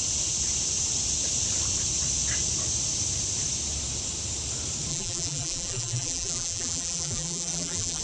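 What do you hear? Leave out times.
Steady high-pitched chorus of summer insects over the low wash of the river's flowing water, with a few faint splashes as the dog wades.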